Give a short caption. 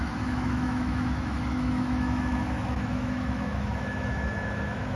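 Engine of a large farm machine working close by: a steady, loud drone with a low hum throughout.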